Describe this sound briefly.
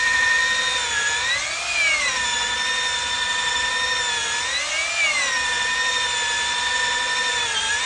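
Power drill boring a hole through a teak door for the lockset.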